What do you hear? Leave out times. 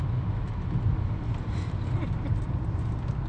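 Inside the cabin of a car moving at speed: a steady low rumble of engine and tyre noise from the road.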